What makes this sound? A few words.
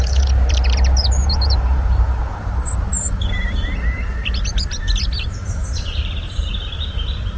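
robin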